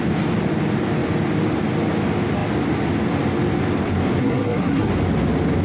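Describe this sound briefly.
Cabin sound of a Gillig hybrid transit bus under way: the Cummins ISB6.7 diesel and Allison hybrid drive running with road noise, a steady low rumble.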